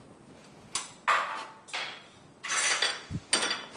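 A metal utensil scraping and clinking against kitchen cookware in about five short strokes, with a soft thump near the end.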